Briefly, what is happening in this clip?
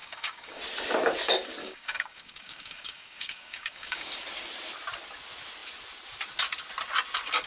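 Hand tools working in a car's engine bay: scattered clicks and clinks of a ratchet and metal parts.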